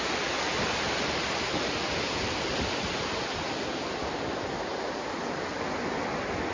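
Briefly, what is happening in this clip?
Ocean surf breaking and washing up the sand at the water's edge.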